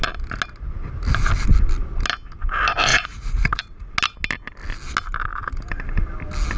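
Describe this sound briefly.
Conventional level-wind trolling reel being cranked to wind in line, its gears and handle making rapid clicks and rasping scrapes in uneven runs.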